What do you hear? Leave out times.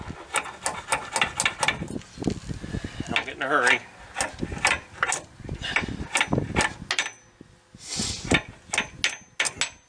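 Small hammer tapping on the pressed-on inner wheel seal of a 1966 Kaiser Jeep M109A3 truck's rear axle spindle, working around it to drive it loose.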